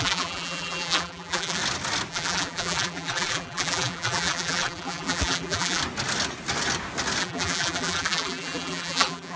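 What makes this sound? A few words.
insertion machine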